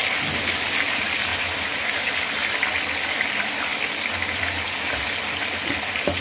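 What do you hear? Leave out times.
Marinated chicken drumsticks deep-frying in hot oil in a kadhai, a steady, even sizzle of bubbling oil. The drumsticks are being half-fried, not cooked through.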